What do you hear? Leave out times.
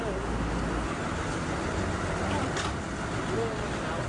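City street ambience: steady traffic noise from passing vehicles, with people's voices faint in the background.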